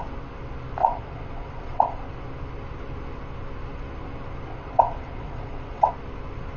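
Six short mid-pitched beeps from a FARO arm measuring system, each one marking a point captured as the green button is pressed with the probe ball resting on the part: three about a second apart, a pause of about three seconds, then three more.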